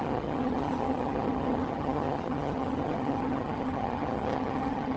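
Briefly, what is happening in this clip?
Running sound inside a JR East E217 series electric train's motor car, fitted with a Mitsubishi GTO inverter and MT73 traction motors, at speed. Steady traction motor and gear whine rides over rumbling wheel and track noise.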